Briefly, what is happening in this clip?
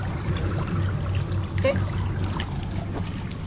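Pool water trickling and lapping, with small splashes as a harbor seal swims and surfaces, over a steady low hum.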